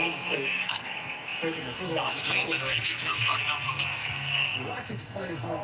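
Indistinct speech, the commentary of a televised basketball game, with a steady hiss beneath it.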